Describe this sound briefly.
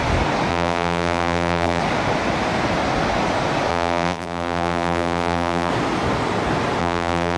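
Falling and rushing water of a waterfall and rocky rainforest creek: a loud, steady, even rush.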